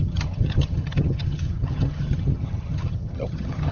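Wind buffeting the microphone in a low, uneven rumble, with rustling and short clicks from items being handled while a backpack is rummaged through.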